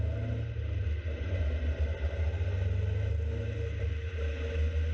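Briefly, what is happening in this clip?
Open-cockpit sports car running at speed, heard from the cockpit: a loud, steady rumble of engine and wind.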